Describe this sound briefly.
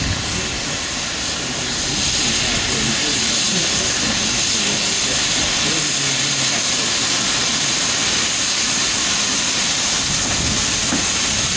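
GWR 15xx class pannier tank steam locomotive No. 1501 running light.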